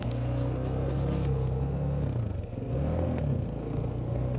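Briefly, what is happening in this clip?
Suzuki DR-Z400S single-cylinder four-stroke engine running under way on a rough dirt track, the revs rising and falling with throttle and gear changes. Scattered clattering knocks run through it.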